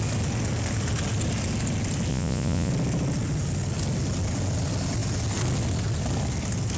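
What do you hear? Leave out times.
A long line of motorcycles, mostly Harley-Davidson V-twins, riding slowly past. Their engines run loudly and steadily as one continuous low drone.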